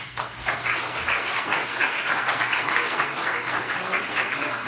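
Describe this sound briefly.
A small church congregation applauding. The clapping starts suddenly just after the opening, holds strong.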